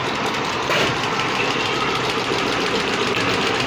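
Homemade Stirling engine running and driving an old sewing machine by a string belt: a steady, fast mechanical clatter of flywheel, linkages and sewing-machine mechanism. A single sharp knock stands out about a second in.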